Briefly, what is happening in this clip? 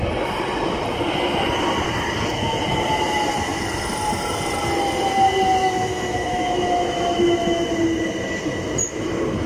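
Southern Class 377 Electrostar electric multiple unit running past while slowing for the station. A whine falls steadily in pitch as it brakes, over a running rumble and a steady high wheel squeal.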